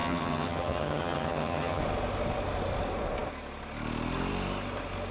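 BMW R1250 GS Adventure's boxer-twin engine running on the move, under heavy wind and road noise. A little over halfway through the noise drops suddenly and the engine note falls.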